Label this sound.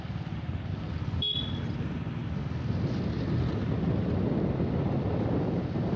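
motorbike ride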